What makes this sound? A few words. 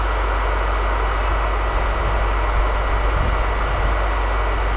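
train horn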